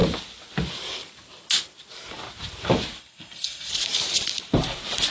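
Handling noise from a handheld tablet being carried and moved: scattered knocks and rustles, with one sharp click about one and a half seconds in.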